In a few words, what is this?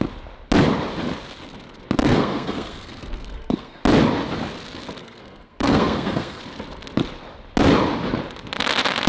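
firework cake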